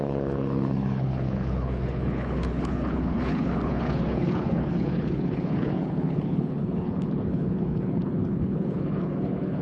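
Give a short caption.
A North American Harvard's radial engine and propeller make a low pass. The pitch drops steeply as it goes by.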